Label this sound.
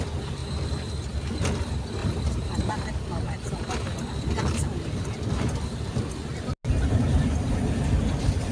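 vehicle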